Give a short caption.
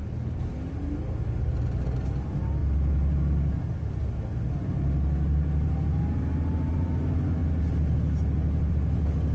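A 2007 MCI D4500CL motor coach's diesel engine and drivetrain, heard from inside the cabin while the coach is under way.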